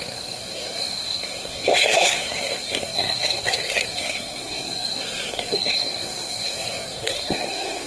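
Water splashing and sloshing as a big hooked bass is brought in at the surface, with one louder splash about one and a half seconds in, over a steady high-pitched whine.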